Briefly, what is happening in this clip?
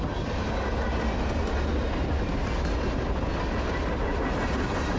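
Loaded-light freight cars of a manifest train rolling close past at about 38 mph: a steady, loud rumble of steel wheels on rail with scattered knocks.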